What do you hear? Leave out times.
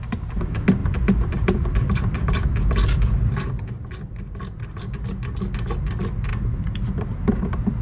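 Hand pump on a gear-oil bottle clicking in rapid, regular strokes as gear oil is pumped up into the boat drive's lower unit through its bottom drain hole.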